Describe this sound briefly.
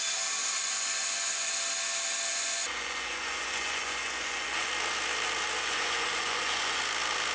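Bandsaw running as a bar of resin-and-burl casting is fed through to cut a notch.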